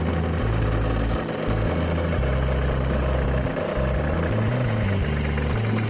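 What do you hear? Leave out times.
New Holland TC26 compact tractor's three-cylinder diesel engine running steadily at idle.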